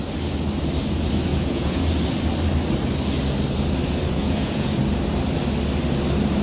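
Iwata LPH 300 spray gun hissing steadily as it sprays a coat of sealer, over a steady low hum from the paint booth's air handling.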